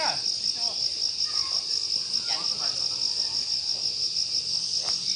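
Insects trilling in the vegetation: a high, steady drone that pulses rapidly without a break.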